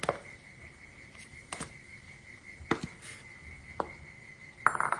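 Cat eating from a bowl, with sharp chewing clicks about once a second, and a short clatter near the end.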